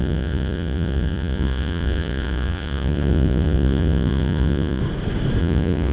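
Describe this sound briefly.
Wind buffeting the microphone of a camera on a tandem paraglider in flight.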